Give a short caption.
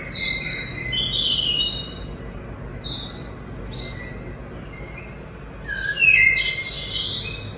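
Birds chirping and calling, many short high calls of different pitches, over a steady low background hum.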